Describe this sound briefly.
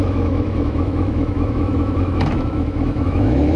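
The inline-four engine of a 2008 Kawasaki ZX-10R Ninja sport bike, heard from the rider's seat.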